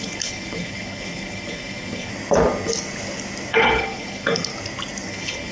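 Wooden spatula stirring rice and chicken through broth in a large pot, with wet liquid sloshing and two knocks of the spatula against the pot a little before and after halfway, the second ringing briefly.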